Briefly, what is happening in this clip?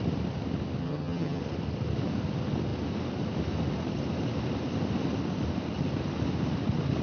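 Steady wind rush over a helmet-mounted microphone on a moving Honda Forza 125 scooter, with the low drone of its single-cylinder engine and tyre noise underneath.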